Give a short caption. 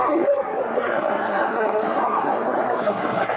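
Many dogs barking and yipping at once in a large hall, their calls overlapping without a break over steady crowd chatter.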